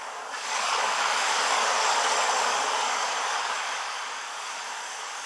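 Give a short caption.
Small waves washing up on a sandy beach.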